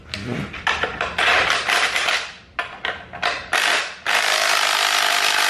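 Metal suspension parts rubbing and clicking as they are handled, then a cordless impact wrench spinning a bolt into a trailing-arm bushing bracket. It runs steadily for about a second and a half before stopping.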